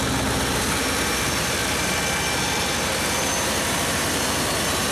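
Perkins 1004-4TG four-cylinder turbocharged diesel engine of a 75 kW generator set running steadily at its governed 1800 rpm, heard up close with the enclosure doors open. A steady rush of air lies over the engine note.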